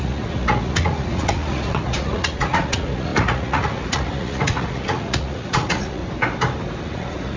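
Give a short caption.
A heavy meat cleaver chopping goat head meat on a wooden stump block.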